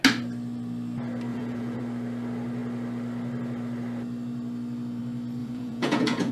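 Hot air rework station switched on with a click about half a second in, its blower then running with a steady hum while a replacement SMD LED is soldered onto the TV's LED backlight strip. A few light clicks come near the end.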